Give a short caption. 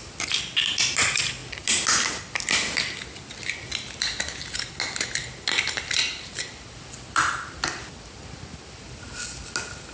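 Hands handling small plastic toy containers: a string of sharp clicks and taps as lids are worked open.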